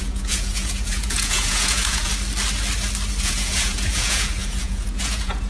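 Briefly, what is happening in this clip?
A thin plastic bag rustling and crinkling as it is shaken and squeezed, with dry quail feed crumbles pouring out onto an aluminium tray.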